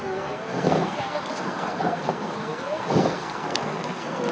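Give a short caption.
Raised, shouting voices come and go over wind noise on the microphone as a rowing eight races past.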